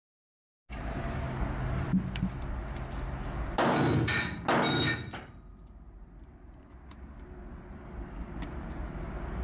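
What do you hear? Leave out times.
Five gunshots echoing in an indoor range.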